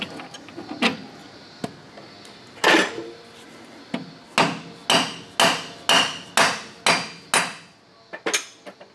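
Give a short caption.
Steel gears and shaft being fitted inside a lathe headstock gearbox: scattered metal clicks and knocks.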